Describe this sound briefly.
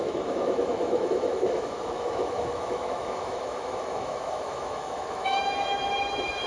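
G-scale garden-railway model trains rolling over the track.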